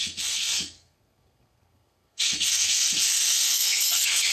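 Compressed air hissing through a motorcycle rocker shaft's oil passage: a few short blasts, a pause, then one long blast of about two and a half seconds, blowing old engine oil out of the passage.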